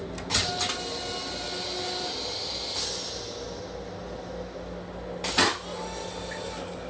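Steady hum and low rumble of a Long Island Rail Road M7 electric railcar, heard from inside its restroom, with sharp knocks about half a second in and about five and a half seconds in.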